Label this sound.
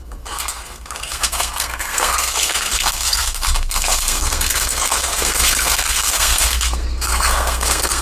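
plastic packets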